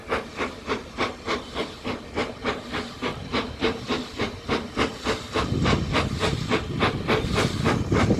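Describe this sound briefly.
BR Standard Class 4MT 4-6-0 steam locomotive No 75078 approaching under hard steam.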